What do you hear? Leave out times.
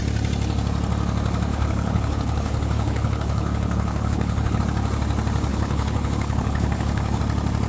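IMT 549 DV tractor's diesel engine running steadily while it drives a SIP Tornado 80 corn picker through standing maize.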